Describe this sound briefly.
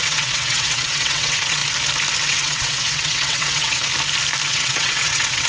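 Pieces of blue swimmer crab frying in hot oil in a nonstick wok.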